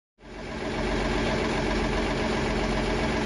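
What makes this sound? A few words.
diesel train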